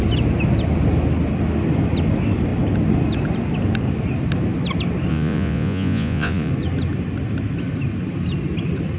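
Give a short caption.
Chicks peeping.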